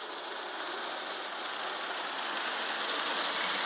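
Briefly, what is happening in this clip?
Accucraft Emma live-steam garden-scale locomotive running past with its train.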